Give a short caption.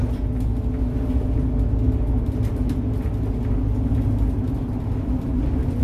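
Engine drone and road noise heard from inside a moving vehicle: a steady low rumble with a constant hum.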